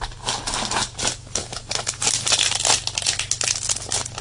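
Foil wrapper of a Magic: The Gathering booster pack crinkling and tearing as it is ripped open by hand: a rapid crackle that starts about half a second in and is thickest in the middle.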